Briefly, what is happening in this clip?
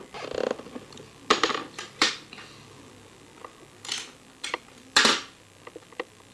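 Hands handling paper and a cellophane bag.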